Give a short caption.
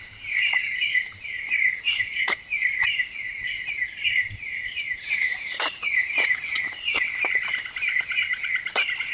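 Forest insects chirping in a steady rhythm over a continuous high-pitched insect drone, with a few sharper calls or clicks over them.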